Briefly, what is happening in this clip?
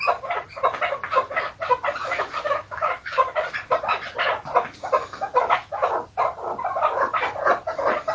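Caged chukar partridge calling.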